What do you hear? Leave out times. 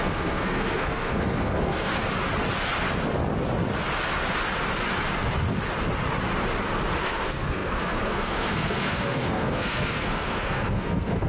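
Typhoon wind with driving rain, a dense, steady rush with heavy wind buffeting on the microphone.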